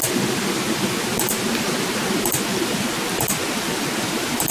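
Computer mouse button clicking, five faint clicks about a second apart, some heard as a quick double tick.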